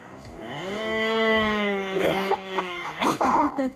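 A young boy crying after hurting himself: one long drawn-out wail, breaking into choppy sobs in the last second or so.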